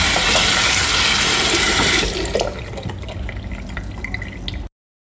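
Kitchen tap running onto a peeled boiled egg and into a stainless steel sink to rinse off shell fragments, for about two seconds before it is turned off. A few faint drips and small taps follow, then the sound cuts out near the end.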